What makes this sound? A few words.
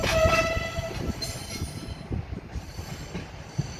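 train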